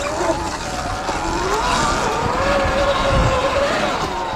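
Sur Ron electric dirt bike's motor whining, its pitch rising and falling with the throttle, over a low rumble from the ride on rough trail.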